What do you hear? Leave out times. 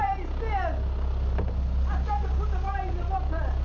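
Steady low engine rumble of a harbour launch.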